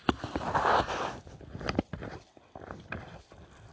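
Handling noises at a workbench: a scatter of light clicks and taps, with a brief rustle about half a second in.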